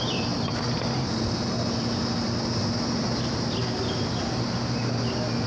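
Steady high-pitched drone of insects, in two even bands, with a faint low hum beneath and a few faint chirps. Two small clicks sound about half a second in.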